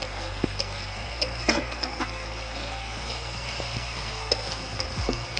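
Onions and ginger-garlic masala frying in oil in a metal kadai, sizzling steadily, while a metal spatula stirs and scrapes the pan with scattered clicks, the loudest about a second in.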